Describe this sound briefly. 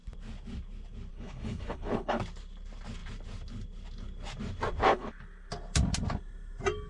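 Kitchen handling noises.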